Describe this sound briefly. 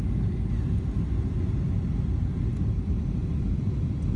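Jet airliner cabin noise from a window seat beside the engine on approach: a steady, low rumble of engine and airflow that does not change.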